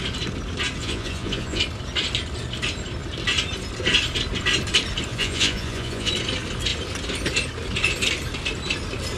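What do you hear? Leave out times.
Radio-controlled model bulldozer driving on its plastic tracks.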